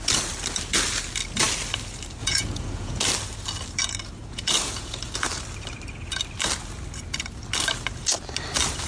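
Handling noise from a phone held against a fleece jacket: irregular sharp clicks and light rustles, about one a second, as it knocks and rubs against the jacket's zipper.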